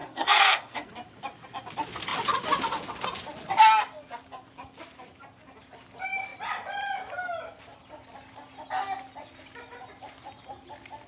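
Chickens clucking and calling, with a rooster crowing once about five and a half seconds in, a call lasting about a second and a half.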